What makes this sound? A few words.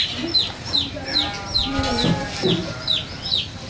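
bird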